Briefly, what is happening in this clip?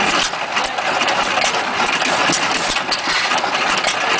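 Antique side-shaft stationary engine running, with a steady run of clicks and clatter from its valve gear.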